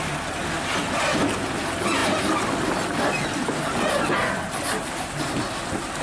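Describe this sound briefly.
Volvo FM truck's diesel engine running at low speed under heavy load as it hauls a 34-ton lowboy trailer carrying an excavator.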